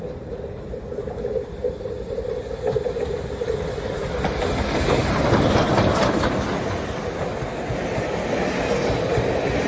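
Southern Railway S15 class steam locomotive No. 847, running tender-first and rolling quickly downhill, approaches and passes close by. It is loudest about five and a half seconds in as the engine goes past, with a steady drone before that, and its coaches then roll past on the rails.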